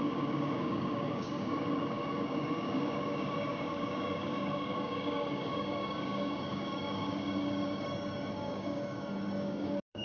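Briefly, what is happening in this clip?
Metro train running into an underground station.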